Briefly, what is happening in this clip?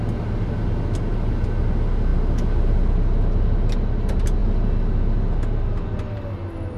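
TBM 850's turboprop engine being shut down after taxi.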